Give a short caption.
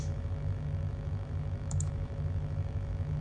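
A few sharp computer clicks over a steady low electrical hum.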